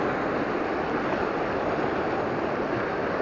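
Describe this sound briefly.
Steady rushing of a mountain river's fast water running over rocks into a pool.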